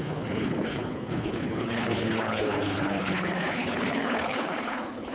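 Sukhoi Su-31's nine-cylinder 360 hp radial engine and propeller running at high power overhead. The engine note drops in pitch a little past halfway, then holds steady.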